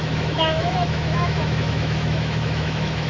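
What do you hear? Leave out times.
A bus engine running steadily with a constant low drone, heard from on board as the bus moves slowly through a traffic jam.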